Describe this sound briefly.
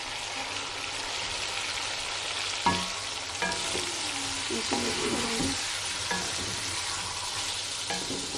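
Fresh tomato paste sizzling in hot oil over fried taro root (arvi) in a steel pan while it is stirred with a spatula.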